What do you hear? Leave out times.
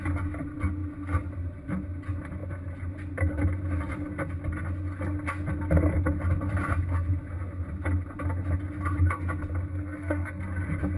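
A crab-fishing boat's engine runs with a steady low drone, with frequent irregular knocks and clatter on top.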